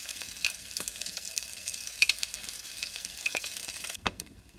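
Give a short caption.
Food sizzling in a skillet over a wood fire, with scattered crackles and sharp pops.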